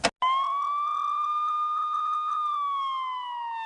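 Police siren wailing: one long tone that rises, holds steady, then falls slowly over the second half. A sharp click comes just before it at the very start.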